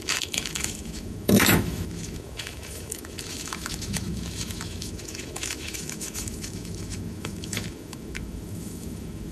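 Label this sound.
balloon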